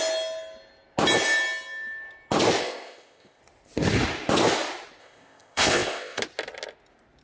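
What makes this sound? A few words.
rifle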